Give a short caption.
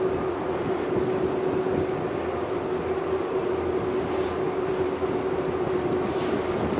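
Wind buffeting the camcorder microphone in uneven gusts.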